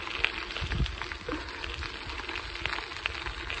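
Folding bicycle rolling along an unpaved track: a steady crackling of the tyres with wind rumbling on the microphone.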